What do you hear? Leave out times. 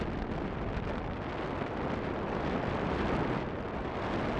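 Loud, steady wind noise from the airflow buffeting a pole-held camera's microphone in flight under a tandem paraglider.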